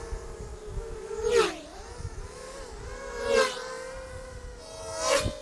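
FPV racing mini quadcopters buzzing past one after another, four passes about two seconds apart. Each pass is a high whine from the electric motors and propellers that swells and drops in pitch as the quad goes by.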